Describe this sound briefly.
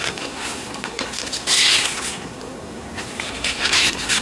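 Paper rustling with short taps and clicks as hands turn the pages of a handmade junk journal and slide paper tags and cards in and out of its pockets.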